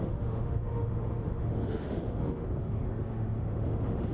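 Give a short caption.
Air rushing over the onboard camera of a Skywalker FPV model plane flying low.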